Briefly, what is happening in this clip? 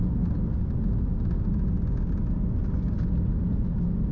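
Airliner cabin noise during the landing rollout, spoilers deployed: a loud steady rumble of the engines and the wheels on the runway.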